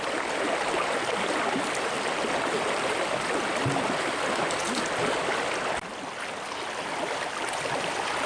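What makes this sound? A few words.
river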